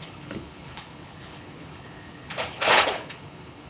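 Handling clatter from a PPR pipe welder's carrying case as the heater tool is taken out: a light knock about half a second in, then a louder rattling clatter of clicks near three seconds in.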